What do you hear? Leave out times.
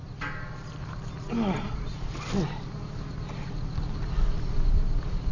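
Flies buzzing close to the microphone: a steady low drone.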